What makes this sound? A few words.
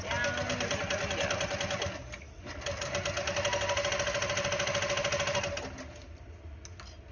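sewing machine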